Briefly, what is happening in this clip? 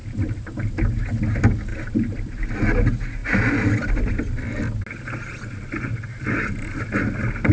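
Laser dinghy under sail: water rushing and splashing along the hull and wind buffeting a deck-mounted camera, in a steady uneven rumble with a few sharp knocks.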